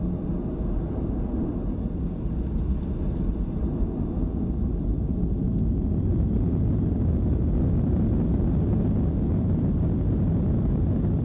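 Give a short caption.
Boeing 737-800's CFM56-7B jet engines spooling up to takeoff thrust and the takeoff roll, heard from inside the cabin.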